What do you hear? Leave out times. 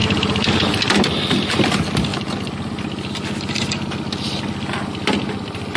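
Outboard motor running steadily while the landing net holding a walleye knocks and clatters against the aluminum boat as it is lifted in and set down on the seat.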